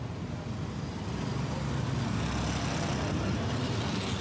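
A motorcycle tricycle (motorbike with sidecar) passing close by on the street, its small engine growing louder to a peak about three seconds in, over general street traffic.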